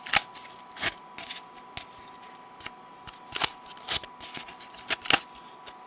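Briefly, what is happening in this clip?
Threads being dragged through the slits of a cardboard braiding disc, with the cardboard gripped and turned in the hand: irregular scratchy rustles and scrapes, seven or eight louder ones spread through.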